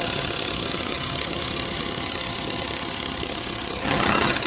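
Milwaukee impact wrench hammering steadily on a rusty truck cab-mount bolt to back it out, getting a little louder about four seconds in.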